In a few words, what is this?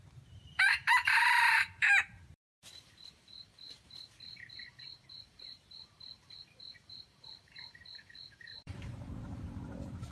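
rooster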